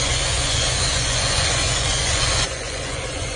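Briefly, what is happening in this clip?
Trukr Stik truck vacuum, powered by the truck's compressed air, running with a steady loud hiss of rushing air over a low engine rumble.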